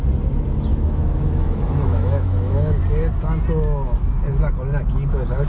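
Low rumble of a car on the move, with people's voices talking over it through the second half.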